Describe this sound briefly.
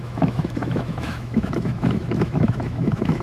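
A blower motor mounting screw being backed out with an 8 mm socket on a 1/4-inch-drive hand driver: irregular small clicks and scrapes of the tool and socket against the screw and plastic blower housing. A steady low hum sits underneath.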